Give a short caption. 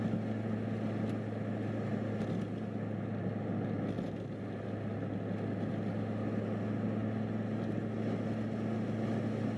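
Steady engine hum and tyre noise heard from inside a vehicle cruising along a paved highway.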